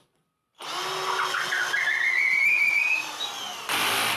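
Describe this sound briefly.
Counterfeit '36V' DeWalt-branded cordless drill driver driving a 12 mm wood screw into pine at its maximum torque setting.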